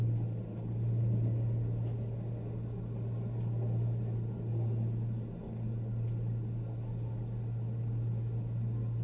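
Steady low rumbling hum inside a moving gondola cabin as it rides along its haul cable, wavering slightly in loudness.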